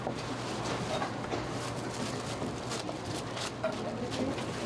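Kitchen knife chopping sundae on a cutting board: sharp, irregular strokes a few times a second, with plastic wrap crinkling and a steady low hum behind.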